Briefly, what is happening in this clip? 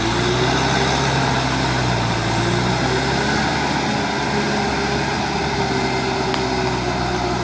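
Kubota M6040SU tractor's diesel engine running under load while it works through wet paddy mud with its rear rotary tiller, the engine note sagging and picking up again several times.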